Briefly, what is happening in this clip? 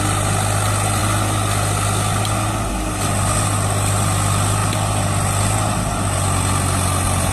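Swaraj 744 FE tractor's three-cylinder diesel engine running steadily under load as it hauls a heavily loaded trailer through soft mud.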